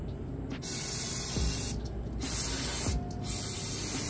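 Aerosol cleaner sprayed onto a truck wheel bearing to wash it, in three hissing bursts, the first about half a second in.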